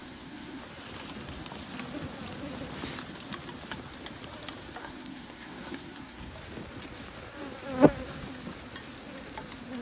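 A flock of wether lambs milling in a dirt yard: a steady buzzing of insects over the faint patter of hooves. About eight seconds in, one sudden sharp knock stands out as the loudest sound.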